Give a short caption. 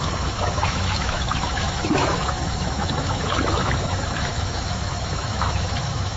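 Shallow creek water trickling steadily, with scattered small splashes and rustles as hands work in the water among the grass.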